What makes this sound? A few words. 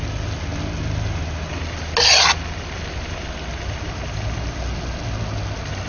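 spoon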